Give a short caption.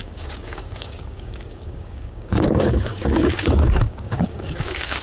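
Dry leaf litter and pine needles rustling and crackling under a hand picking mushrooms from the forest floor.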